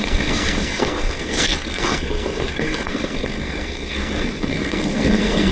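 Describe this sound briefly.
Orbea Rallon mountain bike riding a rough trail: tyres rolling over dirt and stones, with rattling and sharp knocks from the bike over bumps.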